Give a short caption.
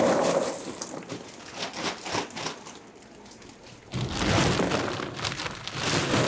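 Batches of firm vegetarian drumstick pieces pouring and tumbling into a plastic bin in repeated bursts.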